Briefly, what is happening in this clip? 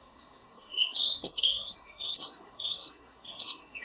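A small flock of Eurasian tree sparrows chirping and chattering: quick high chirps in bursts.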